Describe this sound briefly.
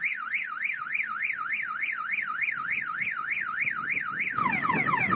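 Truck fuel-tank anti-theft alarm siren sounding, set off as a warning of tampering.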